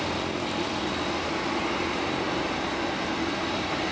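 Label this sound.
jet engine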